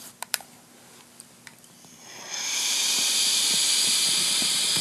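A vape tank's freshly built coil firing while it is drawn on: a few light clicks, then a steady hiss of sizzling coil and air through the tank that rises about two seconds in and cuts off suddenly at the end.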